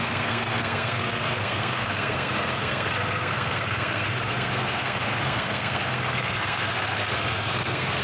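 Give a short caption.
Small engine-driven rice thresher running steadily while rice stalks are fed through it, a continuous even machine drone with no breaks.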